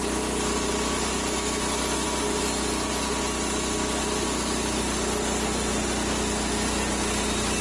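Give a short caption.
Gasoline engine of a homemade band sawmill starting: a few short cranking sounds.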